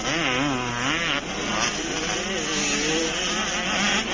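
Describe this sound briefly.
Motocross dirt bike engines buzzing and revving on the track, their high whine rising and falling in pitch with the throttle. The sound changes abruptly several times.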